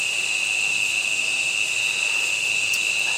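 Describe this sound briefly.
Night insect chorus: a steady, continuous high-pitched shrill from many insects, with fainter layers at higher pitches.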